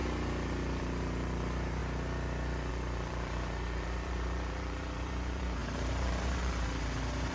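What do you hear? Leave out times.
Ariens RapidTrack Platinum 28-inch SHO two-stage snowblower running at a steady throttle while clearing deep snow.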